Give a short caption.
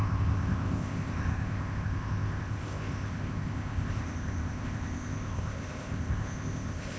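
Longtail boat's engine running steadily while the boat is underway, a loud, even low drone.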